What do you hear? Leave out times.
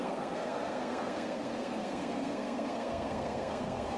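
Freight train of white silo wagons passing close at speed.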